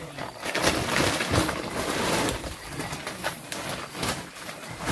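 Irregular rustling and scraping of a plastic tarp and woven sack as loose oil palm fruitlets are gathered and bagged by hand.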